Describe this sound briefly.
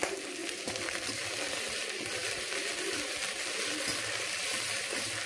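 Urad dal, chana dal and dried red chillies roasting in a little oil in a stainless steel kadai, with a steady sizzling hiss. A perforated steel ladle stirs them, scraping the pan with light clicks.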